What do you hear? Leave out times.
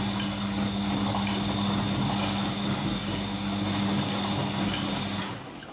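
Siemens iQ100 front-loading washing machine tumbling laundry in its main wash: a steady motor hum with the swish of wet washing.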